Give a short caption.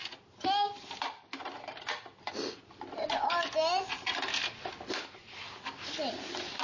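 Battery-powered toy garbage truck's small electric motor whirring steadily as it drives the lift arm.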